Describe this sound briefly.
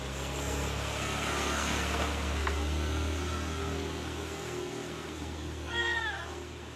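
Kittens meowing repeatedly: about seven short meows that rise and fall in pitch, some in quick pairs.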